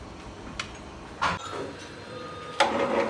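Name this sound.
lathe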